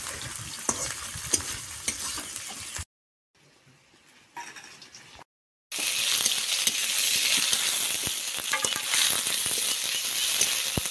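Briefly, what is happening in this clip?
Sliced mahua fruit sizzling as it fries in hot oil in a steel kadai, with a metal spatula scraping and clicking against the pan as it is stirred.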